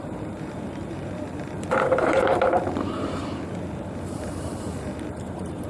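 A short clatter of hard clicks and knocks, about one and a half seconds in, as rough opal nobbies are put down and picked up among other stones on the tray; otherwise only faint room noise.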